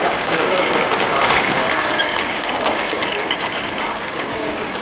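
Model train running on its track, with rapid, irregular clicking and rattling.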